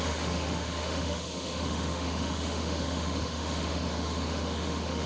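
Fire engine running at the pump for the hose attack on a truck fire: a steady low engine drone with a noisy hiss over it.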